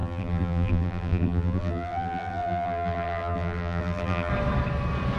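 A siren winds up quickly about one and a half seconds in and then slowly falls in pitch, over the steady rumble of a fire engine's running engine.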